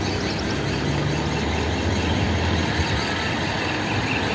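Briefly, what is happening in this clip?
Outdoor ambience: insects trilling in a rapid, steady pulse over a low, even hiss.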